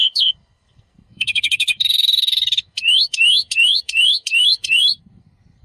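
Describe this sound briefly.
European greenfinch singing loudly.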